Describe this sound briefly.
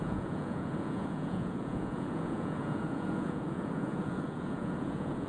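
Eurocopter twin-turbine medical helicopter running on the pad, its turbines and turning rotors making a loud, steady noise.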